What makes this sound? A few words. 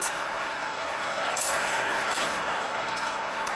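metal parts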